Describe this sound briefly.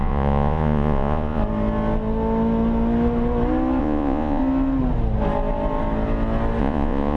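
Car engine heard from inside the cabin, its pitch climbing and falling again and again as the car drives a twisty track.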